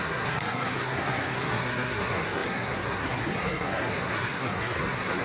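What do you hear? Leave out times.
A steady rush of water around a vehicle wading through deep floodwater, with a low engine hum underneath.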